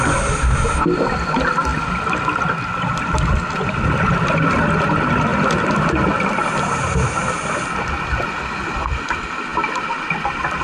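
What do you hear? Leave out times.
Underwater sound picked up through a diving camera's housing: a scuba diver's regulator breathing.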